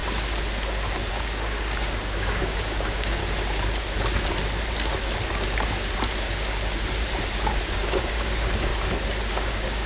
Portugal - Lago Azul Fluvial Beach structure
Lago Azul fluvial beach structure balacing on water, waves and a nearby buldozer in the background. Recorded with a pair of DYI Primo 172 capsules in AB stereo configuration onto a SD mixpre6 audio recorder.